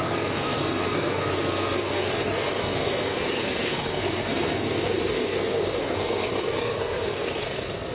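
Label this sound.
diesel locomotive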